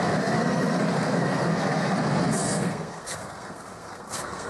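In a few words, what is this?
diesel railcar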